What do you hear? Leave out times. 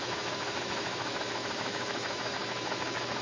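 LEGO four-cylinder overhead-cam vacuum engine running steadily, driven by the suction of a vacuum cleaner. The vacuum's steady hiss and motor whine carry through, along with the mechanical knocking and rattle of the plastic engine.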